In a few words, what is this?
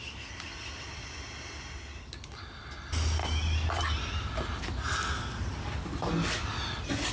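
handling noise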